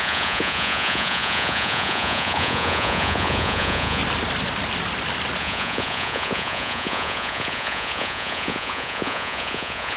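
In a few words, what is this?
stream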